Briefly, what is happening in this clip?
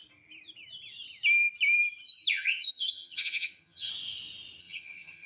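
Oriental magpie-robin of the black-bellied 'kacer poci' form singing hard.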